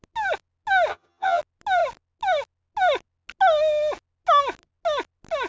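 A man imitating a sleeping puppy's whimpers with his voice: about eleven short high whines, roughly two a second, each sliding down in pitch, one a little longer near the middle.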